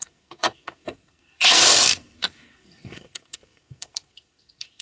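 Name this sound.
cordless drill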